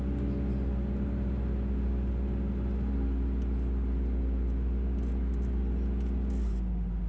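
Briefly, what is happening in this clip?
Wheel loader's diesel engine running, heard from inside the cab.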